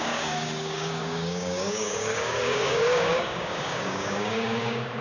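Sports car engine accelerating hard through a road tunnel, its pitch climbing to a peak about three seconds in, then easing off as another engine starts to rise near the end.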